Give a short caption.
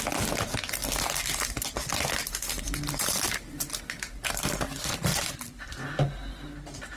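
Trading card pack wrapper torn open along its crimped seam.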